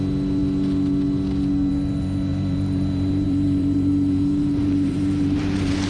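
The motor and propeller of a radio-controlled scale T-6 Texan, heard from a camera on board, drone steadily in flight. About five seconds in, rushing wind over the airframe swells up loudly as the model banks and picks up speed.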